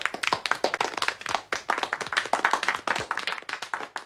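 A small audience clapping, the separate claps easy to pick out, gradually thinning and fading toward the end.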